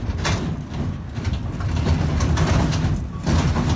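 Small park train running, heard from on board: a steady low rumble with rattles and knocks that grow louder in the second half.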